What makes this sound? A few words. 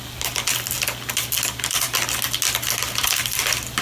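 plastic packet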